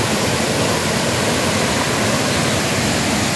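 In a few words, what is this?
waterfall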